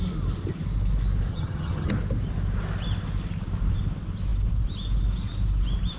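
Small birds chirping in short, high, repeated calls over rain falling and a steady low rumble, with one sharp tap about two seconds in.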